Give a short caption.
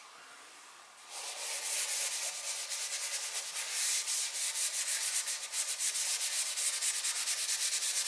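Stiff bristle brush scrubbing wood stain onto bare wood in rapid back-and-forth strokes.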